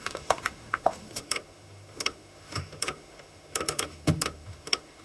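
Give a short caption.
Keypad buttons on myenergi Zappi and Eddi units being pressed in quick, irregular succession, each press a short click, while stepping through the linked-devices menus to pair the units.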